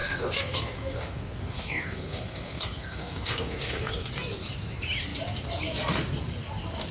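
Steady high-pitched drone of insects, with scattered short bird chirps and two faint clicks, about 2.7 and 3 seconds in.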